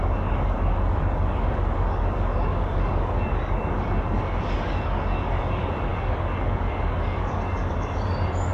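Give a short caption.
VIA Rail F40PH-2 diesel locomotives and passenger train departing, a steady low engine drone mixed with the running noise of the train on the rails.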